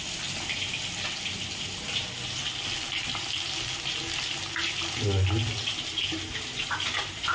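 Fish frying in hot oil in a kadhai: a steady sizzle with scattered crackles and pops, the pops more distinct in the last couple of seconds.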